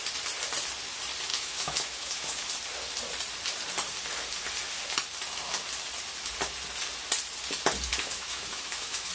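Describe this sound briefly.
Fried rice sizzling on a hot electric grill plate, a steady hiss with scattered crackles and pops as the rice crisps into a crust (nurungji).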